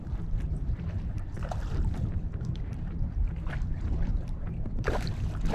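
A hooked Asian sheepshead wrasse thrashing at the sea surface, with short splashes, the loudest about five seconds in, over a steady low rumble.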